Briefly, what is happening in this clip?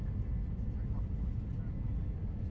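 Steady low rumble of an Airbus A321 airliner taxiing, heard from inside the cabin: engine and rolling noise at an even level throughout.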